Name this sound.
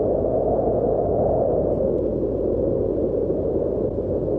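wind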